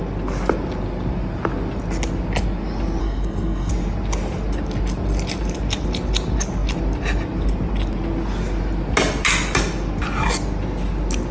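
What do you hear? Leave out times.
A metal spoon clinking against a stainless steel divided food tray in scattered sharp clinks.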